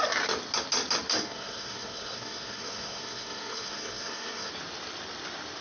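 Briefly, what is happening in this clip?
Thick curry sauce bubbling in a metal pan while a metal spoon stirs it, scraping and clinking against the pan.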